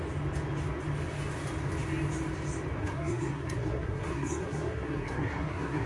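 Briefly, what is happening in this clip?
Hitachi Class 385 electric multiple unit heard from inside while running at a steady speed: a constant hum and whine from the traction motors, holding a steady pitch, over the rumble of the wheels on the rails.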